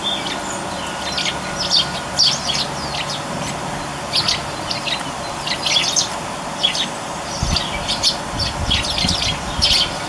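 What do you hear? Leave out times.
A flock of Eurasian tree sparrows chirping.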